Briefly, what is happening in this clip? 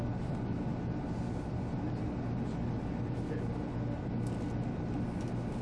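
JR 300 series Shinkansen pulling away from a station, heard inside the passenger cabin as a steady low rumble.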